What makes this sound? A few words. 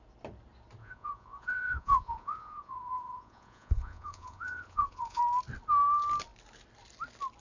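whistling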